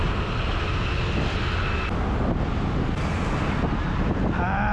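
Steady wind rush and low rumble on the microphone of a camera riding on a mountain bike going down a dirt trail. A voice calls out briefly near the end.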